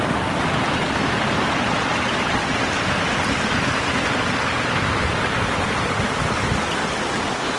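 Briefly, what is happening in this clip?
Small waterfall: water rushing over rock and splashing into a pool, a steady hiss of falling water.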